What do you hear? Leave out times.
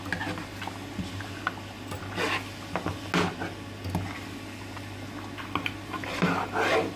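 Metal ladle stirring a thick meat curry in a non-stick pot, scraping and knocking against the pot at irregular moments over a steady low hum.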